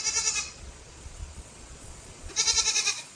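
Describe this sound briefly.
A kitten meowing loudly again and again.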